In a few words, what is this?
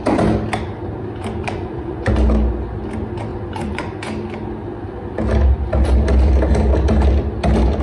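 RC toy motor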